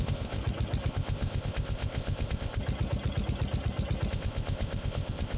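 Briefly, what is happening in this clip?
Yamaha SR400's air-cooled single-cylinder four-stroke engine idling steadily through its silencer, freshly repacked with glass wool, with a rapid even beat of exhaust pulses.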